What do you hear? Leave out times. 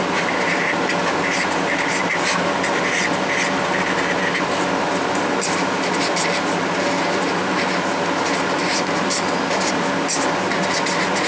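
Someone writing by hand: a pen scratching over a surface in many short, irregular strokes, over a faint steady hum.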